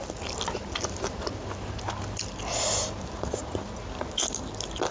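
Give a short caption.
Close-miked chewing and mouth sounds of a person eating rice and curry by hand, with frequent irregular sharp clicks and smacks.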